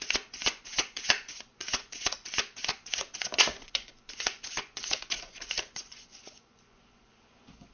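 A deck of tarot cards being shuffled by hand: a quick run of card slaps and riffles, several a second, that stops about six and a half seconds in.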